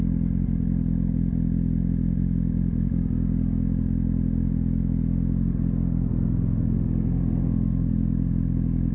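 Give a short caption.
2018 Suzuki GSX-R1000R's inline-four engine idling steadily, with no revving.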